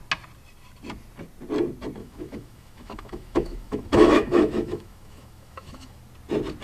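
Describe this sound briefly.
Platform cover panel being worked down into its channel, the T-nuts on its back sliding in a tight fit: a string of scrapes, rubs and small knocks.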